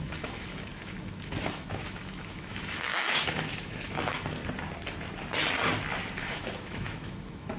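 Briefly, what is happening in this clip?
Clear plastic sleeves and an old newspaper rustling and crinkling as they are handled on a table.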